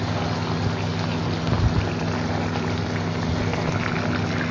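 Thin spiced gravy simmering in a cooking pan, a steady fine bubbling and crackling fizz over a low steady hum, with one soft low thump about two seconds in.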